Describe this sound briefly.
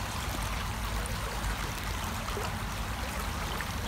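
A swollen, muddy stream flowing steadily.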